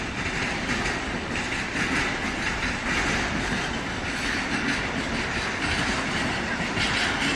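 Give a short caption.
Freight train of container wagons rolling through a station: a steady running noise of wheels on rails that lasts throughout.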